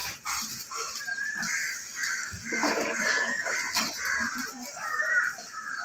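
Crows cawing repeatedly, fairly faint, with a few light clicks and rustles in between.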